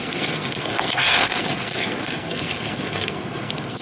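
Leaves and twigs of a tree rustling as long-tailed macaques clamber along a branch: a sharp snap about a second in, then a short burst of rustling, with a few lighter ticks around it.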